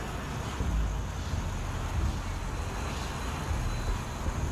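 Two-post vehicle lift lowering a truck after its safety locks are released: a steady rushing hiss with a low rumble beneath it.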